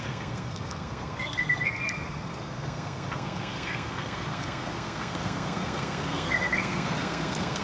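Outdoor ambience with a steady low hum. A short high chirping call, a quick run of notes ending in a brief held note, comes twice: about one and a half seconds in and again about six and a half seconds in.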